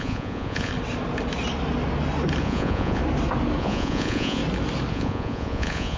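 Kyosho Mini-Z Buggy, a small electric RC buggy on its stock brushless motor, driving over wooden decking: a light mechanical whirring with a few sharp clicks around the middle as it passes close.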